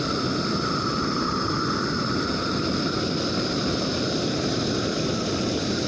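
Long-handled propane torch burning steadily, an even hiss with a faint constant whistle, as its flame melts a rope of tar crack filler into an asphalt crack.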